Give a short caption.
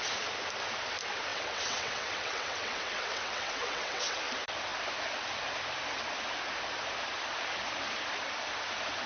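Steady rushing of a stream.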